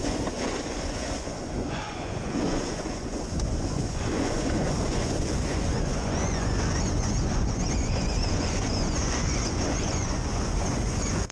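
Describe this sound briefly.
Wind rushing over the microphone together with the scrape and hiss of edges sliding across chopped-up, tracked snow during a descent down a ski run, swelling and easing with each turn.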